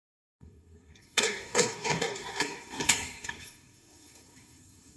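A pressure cooker lid being fitted and locked shut: about two seconds of metal clanks, knocks and scraping against the pot rim and handles. After that, a steady low hum remains.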